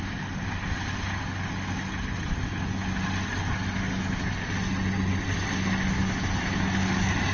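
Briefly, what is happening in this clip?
Kubota DC70 rice combine harvester running in the field, its diesel engine and cutting and threshing gear a steady drone that grows gradually louder as the machine draws close.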